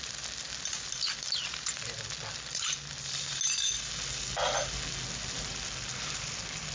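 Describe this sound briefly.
Onions and sauce sizzling in a large aluminium wok while a utensil stirs them, clacking and scraping against the pan in quick runs of strokes.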